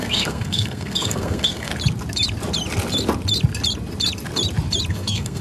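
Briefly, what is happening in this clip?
A brood of newly hatched ducklings peeping.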